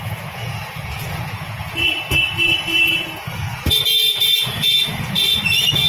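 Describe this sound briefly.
Alexandrine parakeet giving a series of loud, harsh calls and squawks in short clusters.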